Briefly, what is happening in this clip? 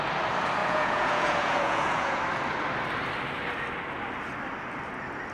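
Jet airliner taking off and climbing out overhead.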